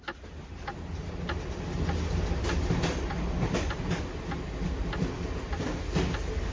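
Railway station background ambience: a steady low rumble with light clicks and knocks scattered through it, fading in just after the start.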